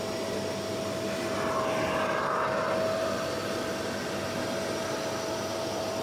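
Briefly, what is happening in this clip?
A spray-extraction carpet cleaner's suction motor runs steadily with a constant whine.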